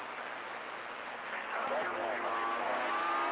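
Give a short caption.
CB radio receiver hiss and static.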